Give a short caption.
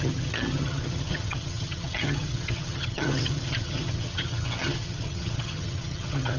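Putty knife prying an old glued-on rubber tire off a bandsaw's metal wheel: irregular sharp clicks and taps of the steel blade against the wheel and the tire as it is worked loose.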